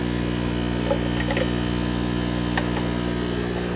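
Steady electric hum of an aquarium air pump driving sponge filters, one unchanging buzzy tone, with a few faint ticks in the middle.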